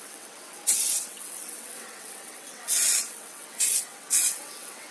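Rat Away rodent-repellent aerosol can spraying in four short hisses: one about a second in, one near three seconds, then two in quick succession.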